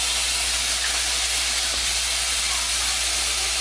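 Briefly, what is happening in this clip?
Compressed air hissing steadily out of a paint spray gun fed by a homemade air compressor built from scrap parts, with a low steady hum beneath.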